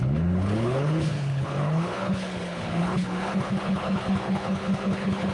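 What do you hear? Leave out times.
Engine of a 4x4 off-road vehicle under throttle.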